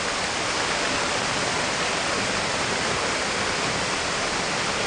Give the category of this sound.
Soundscapes > Nature